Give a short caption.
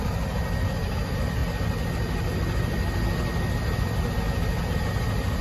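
Helicopter engine and rotor drone heard from inside the cabin, steady throughout.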